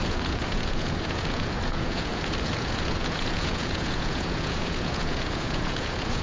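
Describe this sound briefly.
Heavy rain falling and pattering on surfaces, an uneven hiss that swells and dips.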